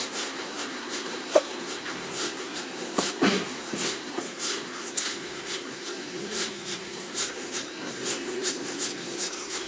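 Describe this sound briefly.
Sped-up scything: a scythe blade swishing and rasping through long grass in quick, uneven strokes.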